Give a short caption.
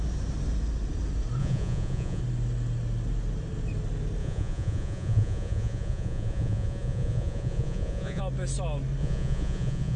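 Chevrolet Chevette 1.6 four-cylinder engine pulling under load, heard from inside the cabin, its note climbing slowly.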